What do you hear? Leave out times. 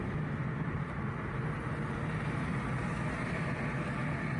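Engine and tyre noise of a moving car, heard from inside its cabin: a steady low hum.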